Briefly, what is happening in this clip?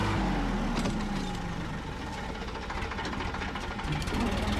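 Tractor diesel engine running under way.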